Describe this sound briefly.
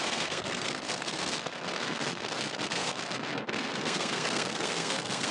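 Hurricane wind buffeting the phone's microphone: a loud, continuous rush broken by rapid crackles.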